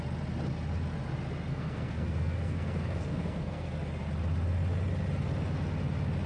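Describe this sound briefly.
Small utility vehicle's engine running steadily while driving, a constant low drone.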